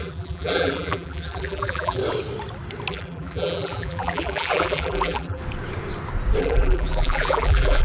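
Pool water splashing and lapping close to the microphone as a swimmer treads water with an egg-beater kick, with breathy gasps between the splashes. There is a sharp splash about four and a half seconds in, and a low rumble builds near the end.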